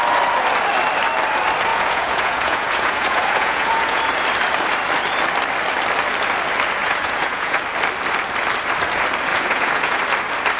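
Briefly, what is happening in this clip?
Audience applauding at length.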